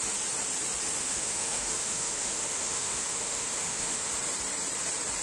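Waterfall: a loud, steady rush of falling water close by.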